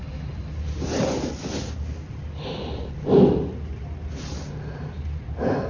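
A man breathing heavily, with three louder breaths about a second and a half, three and five and a half seconds in, the middle one the loudest, over a low steady hum.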